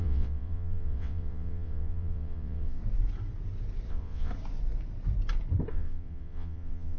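Road noise inside a moving car's cabin: engine and tyres on a wet road make a steady low rumble, with a few faint clicks and taps.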